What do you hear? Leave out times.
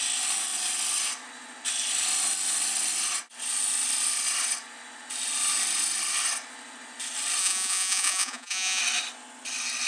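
Sandpaper held against a small wooden knob spinning on a wood lathe.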